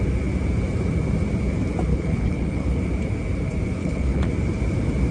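Steady low roar of ocean surf, with a thin steady high whine running over it.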